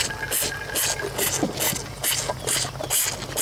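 A bull calf sucking on a bottle nipple: a steady rhythm of short slurping, hissing sucks, about three a second.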